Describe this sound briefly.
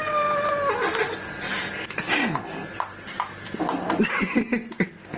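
Black-and-white kitten yowling.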